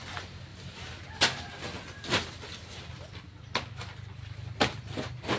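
About six sharp, irregularly spaced strikes of a blade chopping into a banana plant. A bird calls briefly near the start.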